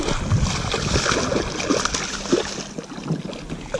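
A hooked bass splashing at the water's surface as it is fought and reeled in to the boat, with irregular small splashes and ticks.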